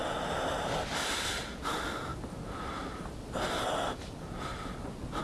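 A man's heavy, laboured breathing: a series of soft, ragged gasps for breath from someone in pain and short of breath.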